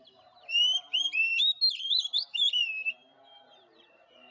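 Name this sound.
magpie-robin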